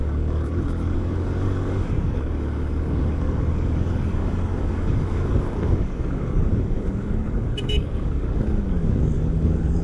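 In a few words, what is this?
motorcycle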